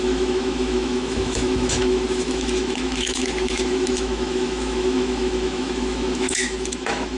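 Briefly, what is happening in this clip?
Clear tape pulled from a small handheld dispenser and torn off: several short, sharp rips and clicks.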